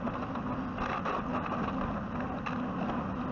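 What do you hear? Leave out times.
JCB 55Z mini excavator's diesel engine running steadily at working speed.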